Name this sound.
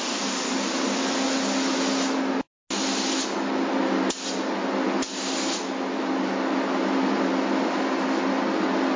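spray gun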